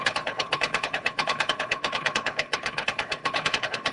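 Rapid, even metallic clacking from a car's front wheel hub as the wheel turns, about a dozen knocks a second, with a steady high whine. It is the sound of a failed front wheel bearing with play in the hub.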